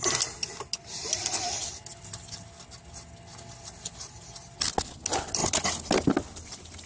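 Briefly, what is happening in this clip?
Irregular clicks and metallic clinks of a wrench and socket ratchet loosening the 10 mm nuts on a water pump housing, with a few louder clusters of clinks.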